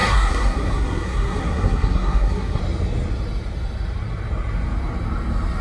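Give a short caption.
Loud, deep, steady rumble from a film soundtrack's spacecraft engines, played over a huge venue's sound system.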